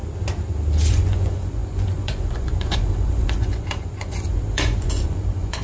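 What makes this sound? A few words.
handling noise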